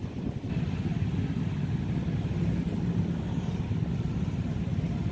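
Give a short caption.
Road traffic noise, mostly many small motorcycle engines idling and running at low revs close by, a steady low rumble.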